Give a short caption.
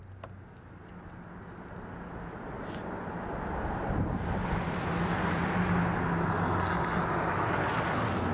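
Motor vehicle traffic: a steady low engine hum.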